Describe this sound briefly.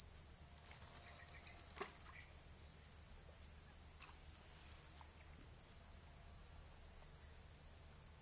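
A chorus of insects running in a steady, high-pitched unbroken drone.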